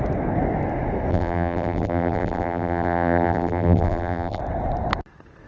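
Steady rushing of wind on the microphone and inline-skate wheels rolling on asphalt during a ride. It cuts off suddenly about four and a half seconds in, leaving quieter open-air background.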